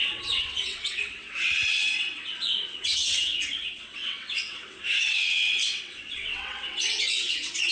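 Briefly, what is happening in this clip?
A flock of peach-faced and masked lovebirds chattering.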